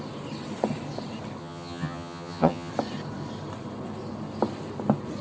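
Wooden rolling pin rolling bread slices flat on a marble board: a few light, sharp knocks of the pin and hands on the stone, spaced irregularly over a faint steady hiss.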